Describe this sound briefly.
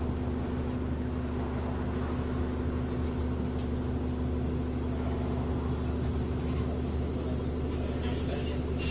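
2007 New Flyer D40LFR city bus's diesel engine idling steadily, heard inside the cabin.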